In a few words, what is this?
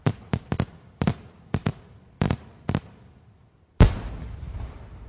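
fireworks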